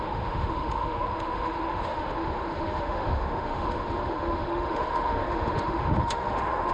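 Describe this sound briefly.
RadRover electric fat-tire bike on the move: a steady whine from the hub motor that steps up in pitch a couple of times as speed changes, over constant tyre hum and gusts of wind rumble on the microphone.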